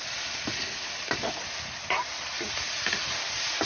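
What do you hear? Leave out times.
Buffalo meat and blood sizzling steadily as they fry in a black wok, stirred with a long metal ladle that clicks and scrapes against the pan again and again.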